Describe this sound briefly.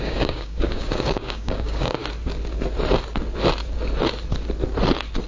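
Shaved ice being bitten and chewed in the mouth.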